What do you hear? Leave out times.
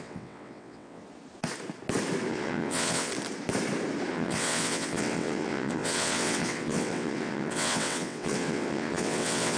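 AAH Fireworks 'Just My Style' 16-shot firework cake firing.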